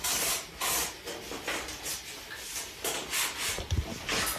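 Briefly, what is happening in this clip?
Scattered rustling and light clicks.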